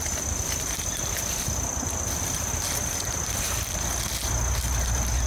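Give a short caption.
Backyard hens making soft calls now and then.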